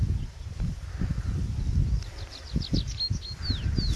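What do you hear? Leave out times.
Wind rumbling on a phone microphone, with a few handling knocks.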